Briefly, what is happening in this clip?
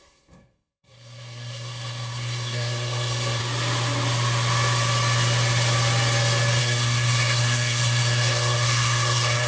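Rebuilt bandsaw running with its blade cutting wood, a steady motor hum over the sawing.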